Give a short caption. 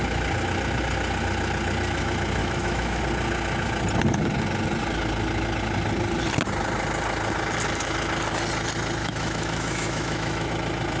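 Off-road 4x4's engine running at low speed as the vehicle crawls through dense bush, heard from inside the cab.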